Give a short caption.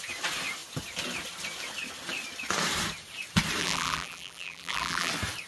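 Poultry chicks peeping in quick runs of short, high chirps.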